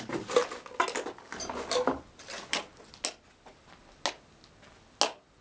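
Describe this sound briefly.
Footsteps crunching and crinkling over rubble and plastic litter on a cellar floor, irregular.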